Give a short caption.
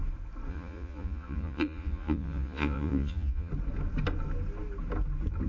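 A J/24 sailboat under sail: water rushing and splashing along the hull with a steady low rush of wind on the microphone, and a few sharp knocks scattered through it.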